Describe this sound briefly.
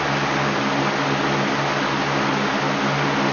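Electric fan running steadily: an even rush of air with a low, steady hum under it.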